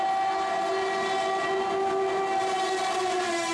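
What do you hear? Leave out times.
Indian Railways diesel locomotive's horn sounding in one long held blast as the locomotive approaches and passes.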